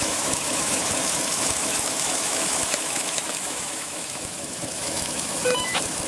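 Steady rushing hiss of a water spray from a model fire engine falling on a small gas tank to cool it, over an engine-like running sound. A few short beeps come near the end.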